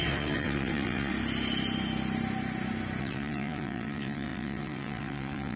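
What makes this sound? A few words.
vehicle engine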